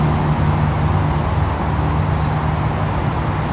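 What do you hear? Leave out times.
Steady road-traffic noise.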